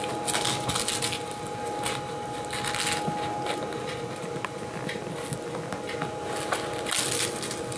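Soft rustling and scuffling as a kitten grabs, kicks and bites a fuzzy pom-pom toy on a string against cloth. It comes in a few short bursts with small clicks, the loudest near the end, over a faint steady tone.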